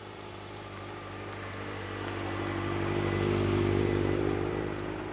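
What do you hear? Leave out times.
Modified competition car engine running and revving.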